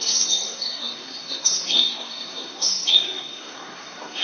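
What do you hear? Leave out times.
Birds chirping and singing: a mix of short high chirps, quick sweeps and rapid trilled runs of notes.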